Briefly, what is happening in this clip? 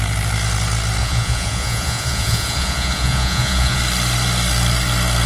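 Two farm tractors' diesel engines working under load, pulling cultivators through soil, a steady low drone that grows gradually louder as they approach.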